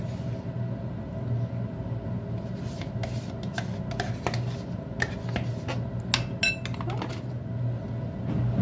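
Scraping of yogurt from a plastic tub into a ceramic bowl, with scattered light clicks and knocks and a brief ringing clink of a metal spoon against the bowl about six and a half seconds in. A steady low hum runs underneath.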